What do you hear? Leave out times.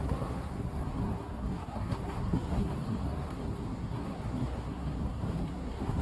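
Steady wind rumble on a handlebar-mounted GoPro Hero 2 microphone while riding a bicycle, mixed with car traffic on the bridge roadway alongside.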